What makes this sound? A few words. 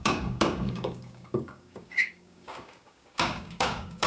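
hammer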